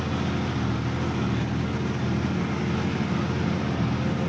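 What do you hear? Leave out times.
Sonalika DI-50 RX tractor's diesel engine running steadily, heard from the driver's seat as the tractor drives through a wet, muddy field.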